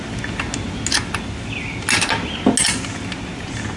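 Light metallic clicks and clinks of a small open-end wrench being handled, a few scattered taps with most of them bunched about two to three seconds in.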